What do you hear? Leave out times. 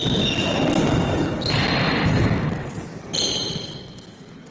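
Referee's whistle blown in several blasts.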